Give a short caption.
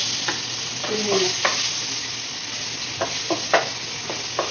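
Ginger and green chilies hit hot oil in a wok and start sizzling at once. A metal spatula scrapes and taps against the pan a few times as they are stirred.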